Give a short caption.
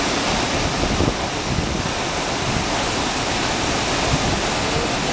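Steady, loud rush of Athirappilly Falls, a large waterfall on the Chalakudy River, plunging onto rocks close by.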